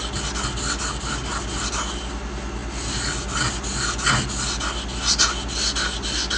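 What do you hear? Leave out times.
Bark River Bravo EDC knife blade stroked across a 2000-grit water stone in a long run of quick, rasping strokes.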